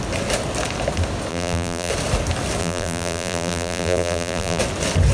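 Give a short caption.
Paper packaging and envelopes rustling and crinkling as a parcel is unwrapped by hand.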